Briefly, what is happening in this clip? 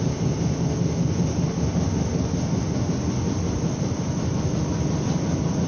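SNCF Z 20500-series (Z2N) electric multiple unit Z 20822 standing at the platform, its onboard equipment running with a steady, loud low hum and a few faint tones that slowly rise in pitch.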